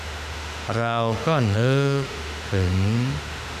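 Steady hiss of rain falling, with a low steady hum beneath it; a man speaks in Thai over it in two short phrases.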